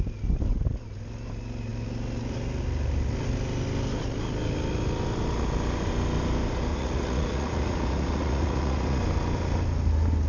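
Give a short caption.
Yamaha Super Ténéré's parallel-twin engine running under way on a rough dirt road.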